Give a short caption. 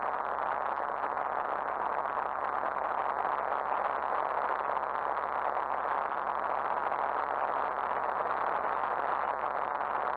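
Steady drone of engine, propeller and rushing air inside the cockpit of a Lightwing GR912 light aircraft in flight, its Rotax 912 engine held at a constant power setting.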